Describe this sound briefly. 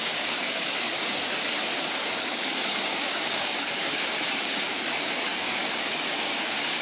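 Datanla waterfall's white water cascading over rocks: a steady, loud noise of rushing water.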